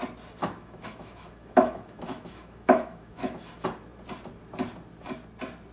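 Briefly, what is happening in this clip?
Knife chopping parboiled tripe into fine mince.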